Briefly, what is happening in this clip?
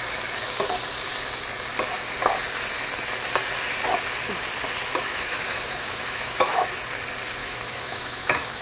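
Sliced bell peppers sizzling in hot oil and steak drippings in a frying pan while being stirred with a spatula.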